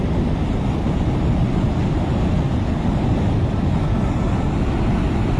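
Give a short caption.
Muddy floodwater rushing steadily and spilling down a stepped concrete weir in a wadi in spate.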